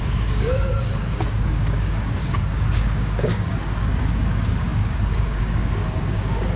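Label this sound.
bird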